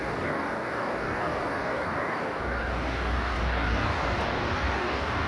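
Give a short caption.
Steady rushing wind noise on the microphone, over the faint rumble of a train moving away in the distance.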